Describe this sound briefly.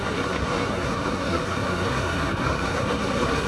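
ATV engine running steadily under way at road speed.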